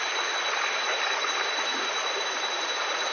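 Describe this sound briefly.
Steady high-pitched chorus of insects in tropical forest, an even dense hiss with a thin steady tone running through it.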